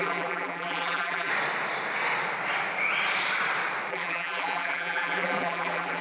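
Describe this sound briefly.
Radio-controlled stadium trucks running on a dirt track: whining motors and drivetrains rise and fall in pitch as they accelerate and brake.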